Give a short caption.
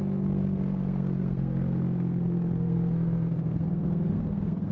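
Kawasaki Ninja 250 carburetted parallel-twin engine running under way at a steady cruise, with rushing wind noise.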